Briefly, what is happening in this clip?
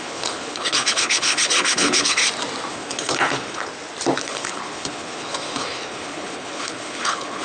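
Felt-tip marker scribbling fast back and forth on paper to colour in a drawing, in runs of quick strokes with short pauses between.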